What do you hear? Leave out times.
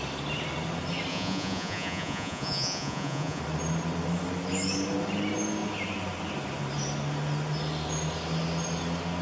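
Small forest songbirds chirping in short, scattered calls.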